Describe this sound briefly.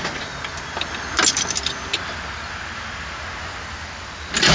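A few light clicks.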